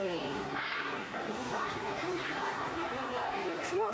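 Spectators talking over one another, with children's voices among them.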